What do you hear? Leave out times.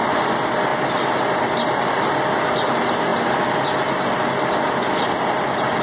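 Bombardier Flexity Outlook low-floor electric streetcars: a steady electric hum and whir, with a few thin held tones, as one streetcar stands at the platform and another pulls out along the track.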